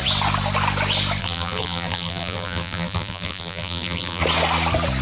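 A bird calling in rapid series, a short falling note repeated about two to three times a second, breaking off a little past halfway.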